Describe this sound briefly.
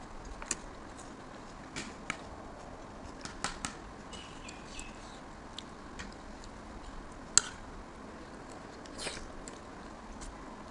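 Metal spoons clinking and scraping on ceramic plates in sharp, irregular clinks, with chewing of rice and red kidney bean curry.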